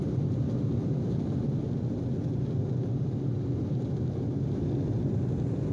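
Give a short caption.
Jet airliner on its takeoff roll, heard from inside the cabin: engines at takeoff power and the roll down the runway make a steady, loud, low roar.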